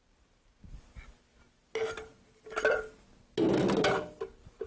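Metal food cans and kitchen containers knocked and clinked together as they are handled on a counter: a few soft knocks, sharp ringing clinks about two and three seconds in, and a longer clatter just before four seconds.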